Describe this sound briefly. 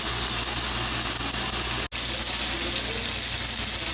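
Food sizzling in a frying pan as a steady hiss with small crackles: vegan burger patties frying.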